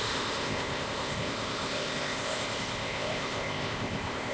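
Steady rushing whine of a C-17 cargo jet's turbines running, an even roar with faint steady tones and no breaks.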